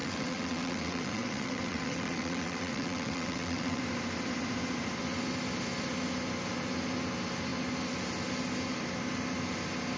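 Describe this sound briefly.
Hyundai excavator's diesel engine running steadily as the arm moves, heard from the operator's cab.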